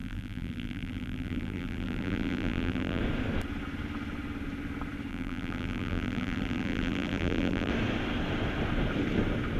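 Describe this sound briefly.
Kawasaki KLE 500's parallel-twin engine running while riding off-road on a rough dirt track, its note rising and falling with the throttle.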